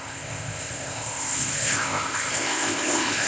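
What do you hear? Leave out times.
Heavy machinery engine running with a rough, grinding noise.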